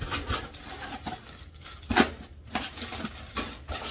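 Packaging being handled while a Halloween broom is unwrapped: irregular rustling with scattered clicks, the loudest one about two seconds in.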